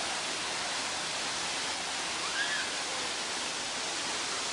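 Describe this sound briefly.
Steady rushing of water from a waterfall pouring over rock.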